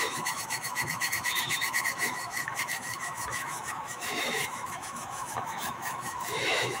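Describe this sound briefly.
Soft-bristled brush scrubbing a brass clock movement plate in quick, faint back-and-forth strokes, loosening grime from the plate.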